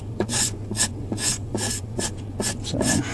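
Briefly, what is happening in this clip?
Steel knife blade scraping a sisal leaf laid on a wooden board, stripping off the green pulp to free the fibers for cordage.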